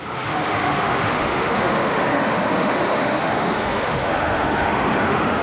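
Jet airliner passing overhead: a steady engine roar with a strong hiss and a faint high whine, fading in quickly at the start.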